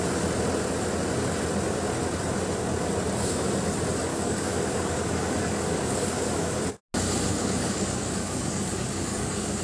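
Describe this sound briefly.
Mustard thresher machine running steadily while threshing dry mustard plants, a loud continuous engine-and-drum drone.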